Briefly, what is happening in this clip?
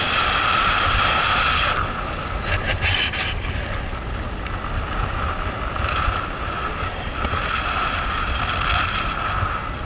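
Wind buffeting the microphone of a camera carried on a paraglider in flight: a steady low rumble, with a higher rushing band that swells and fades several times.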